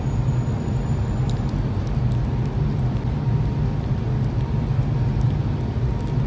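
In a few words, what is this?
marmoset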